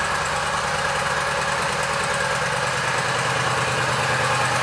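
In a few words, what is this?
motorcycle engine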